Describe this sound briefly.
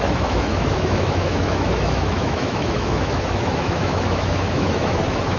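River water rushing over and between rocks: a steady, even hiss of flowing water.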